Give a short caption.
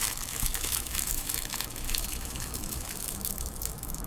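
Clear plastic shrink-wrap being pulled off a cardboard jigsaw puzzle box and crumpled in the hands: continuous soft crinkling.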